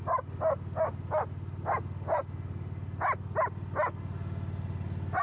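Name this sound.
dog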